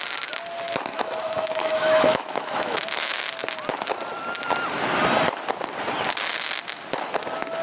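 Fireworks bursting close overhead: a rapid, irregular string of sharp bangs and crackles.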